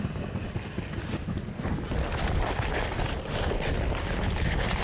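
Footsteps and the rustle of brush and undergrowth against clothing and gear as a player moves through woodland, with irregular crunches and brushing noises that grow louder about halfway through.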